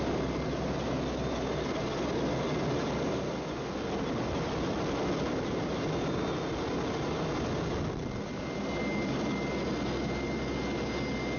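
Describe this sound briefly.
CH-149 Cormorant search-and-rescue helicopter running steadily in a hover, heard from inside the cabin with the side door open: a heavy rotor and turbine rumble with a thin, steady high whine over it.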